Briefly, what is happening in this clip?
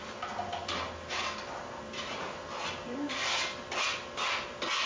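Pots, lids and utensils knocking and scraping at a kitchen stove: a few scattered knocks.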